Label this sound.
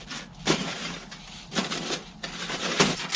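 eating crunching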